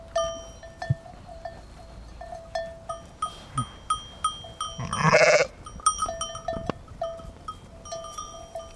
Monteils, Sheep and Goats
The noise is not due to the manipulation noise but the animals walking near the microphone.